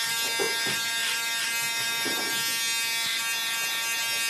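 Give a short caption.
Philips Series 5000 (BT5200) beard trimmer running, a faint steady electric buzz as it cuts through beard hair.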